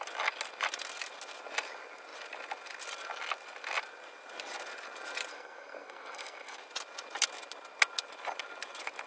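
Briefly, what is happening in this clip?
Irregular light clicks, ticks and rattles of hands working the X-Carve's plastic cable drag chain and its cables.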